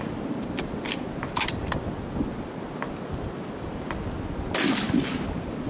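Two hunting-rifle shots about five seconds apart, the first right at the start, each with a short echo trailing off; sharp metallic clicks come between the shots and after the second.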